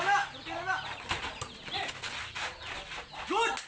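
Pickup basketball on a dirt court: short calls from the players near the start and again near the end, with a few sharp knocks of the ball in between.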